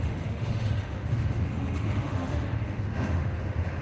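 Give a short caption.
Double-stack intermodal train's loaded well cars rolling past: a steady low rumble of steel wheels on the rails.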